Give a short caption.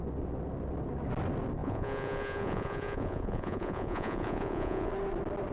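Steady, loud driving rumble and tyre noise picked up by a dashcam inside a vehicle as it swerves off the road onto the grass verge.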